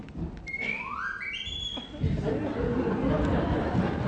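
A whistle blown in a quick series of short rising notes, climbing higher step by step, about a second in. A busy, noisy stretch with thuds follows from about halfway through.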